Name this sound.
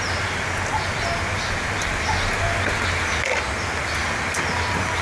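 bird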